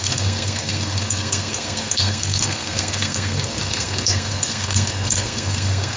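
Crumb-coated shami kebab shallow-frying in hot oil in a flat pan: a steady sizzle with scattered crackles and pops, over a low steady hum.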